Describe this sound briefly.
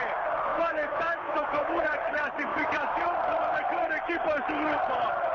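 Spanish-language radio football commentator's long, unbroken goal cry, one loud voice held with a wavering pitch and no pause.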